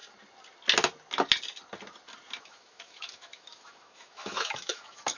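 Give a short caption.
Kenmore Ultra Stitch 12 sewing machine being handled, with scattered clicks and knocks.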